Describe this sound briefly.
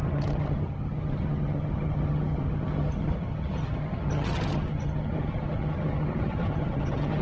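Articulated city bus heard from inside while driving.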